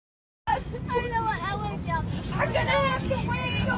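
Overlapping voices of several people talking at once in an airliner cabin, over the cabin's steady low hum. The sound drops out completely for about half a second at the start.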